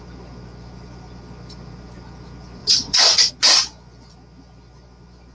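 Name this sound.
packing tape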